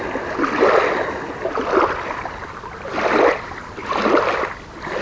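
Small waves lapping on a sandy shore, washing in and out about once a second.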